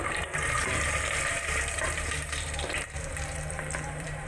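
Sliced onions frying in hot oil in a metal pot, a steady sizzle, with a slotted metal spoon clicking and scraping against the pot as the onions are lifted out.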